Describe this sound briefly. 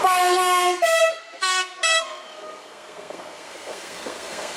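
A steam locomotive's whistle held as one long steady note.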